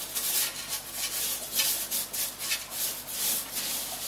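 Aquarium gravel being pushed and spread by hand across the glass bottom of an empty tank: an uneven, gritty scraping and crunching of small stones in quick, irregular strokes.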